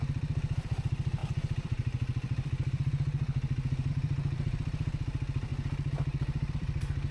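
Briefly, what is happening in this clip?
Motorcycle engine running steadily while riding over loose rock and gravel.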